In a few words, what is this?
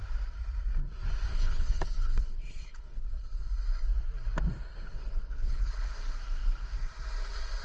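skis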